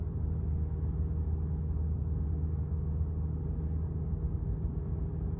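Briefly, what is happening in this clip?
Car engine and road noise heard from inside the cabin while driving: a steady low rumble whose engine note shifts a couple of times as the speed changes.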